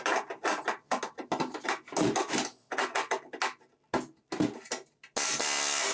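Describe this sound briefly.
Pneumatic air hammer with a modified punch setting solid rivets through aluminum sheet, bucked from behind with a modified railroad spike: a string of short bursts of metallic hammering.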